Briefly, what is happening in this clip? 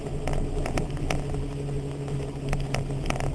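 Motorcycle engine running steadily while riding, heard from on the bike.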